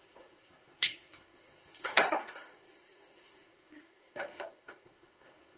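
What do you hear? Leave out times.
Frying pan knocking and scraping against a gas stove's burner grate as it is lifted, tilted to spread oil and set back down: a handful of separate clatters.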